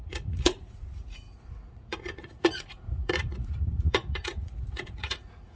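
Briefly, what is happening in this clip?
Steel four-way lug wrench clicking and knocking on the lug nuts of a tractor's rear wheel as they are loosened.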